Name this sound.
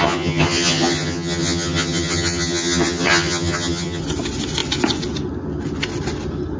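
kitchen handling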